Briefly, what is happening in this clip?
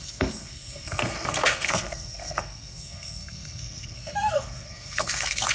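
Water splashing and trickling in a plastic tub as hands scoop water over a wet baby monkey and rub it, in short irregular splashes.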